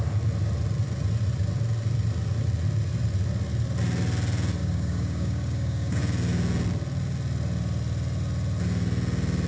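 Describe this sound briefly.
Live hardcore punk band playing through loud, heavily distorted guitar and bass in a low, droning riff that shifts in blocks.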